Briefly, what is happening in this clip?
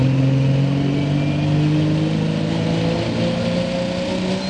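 Pulling tractor's engine under full load.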